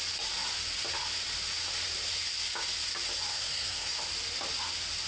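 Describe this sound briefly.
Sprouted moong beans with onion and green chilli sizzling in a kadai while a wooden spatula stirs and scrapes them, over a low steady hum.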